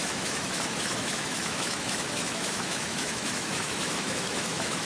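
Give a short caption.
Sulzer loom running: a loud, steady, dense mechanical clatter that does not let up.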